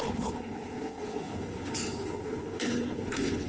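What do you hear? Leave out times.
DEVE hydraulic elevator arriving at a floor.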